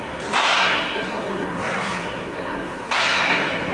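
Two loud, sharp cracks or slams, one about half a second in and one near the end, each ringing on briefly in an echoing room.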